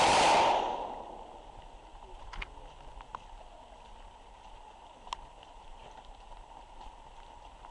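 A loud, clipped rush of noise on the microphone, fading out about a second in. Then faint, scattered ticks of footsteps on a forest path.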